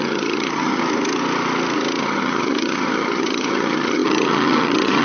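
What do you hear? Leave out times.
Texas motor cultivator's 6.5 hp petrol engine running steadily as its tines mill through hard, grassy soil.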